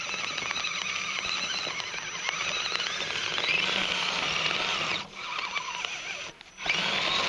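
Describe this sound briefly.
RC crawler truck on track units, its electric motor and gearbox whining as it drives through snow.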